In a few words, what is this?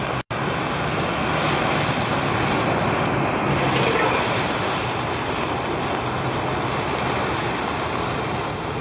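sparkler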